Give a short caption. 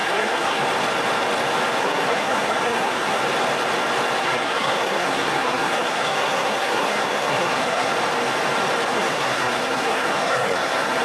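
Manual metal lathe running under load, a carbide insert turning a 4140 steel shaft: a steady mechanical whir with several constant tones from the spindle drive over the cutting noise.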